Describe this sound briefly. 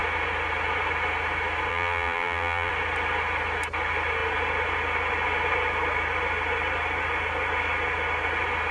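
CB transceiver receiving on upper sideband in the 27 MHz band: steady hiss of band static while the set is tuned between channels.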